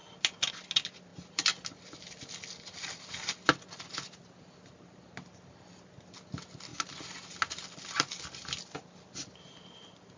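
Plastic wrap crinkling and rustling as it is handled and opened around a ball of sugar paste, in two stretches, with a few sharp clicks in the first couple of seconds.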